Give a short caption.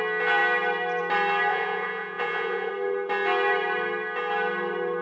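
Bronze church bells, cast by Ruetschi in 1927, swinging and ringing.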